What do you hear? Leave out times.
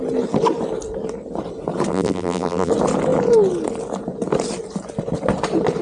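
Onewheel GT's electric hub motor whining as it rides, its pitch rising and falling a few times with speed, under frequent sharp knocks and rattles of the board going over rocks and roots.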